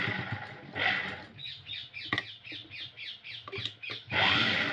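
Sewing machine stitching along the edge of a blouse neck binding in short runs, with a quick rhythm of needle strokes between louder spells of running.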